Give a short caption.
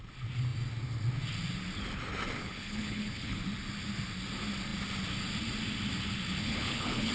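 Snowboard sliding and carving over packed snow, its base and edges scraping with a steady hiss, mixed with wind rushing over the camera microphone.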